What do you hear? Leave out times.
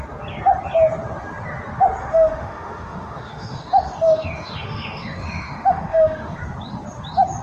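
Birdsong.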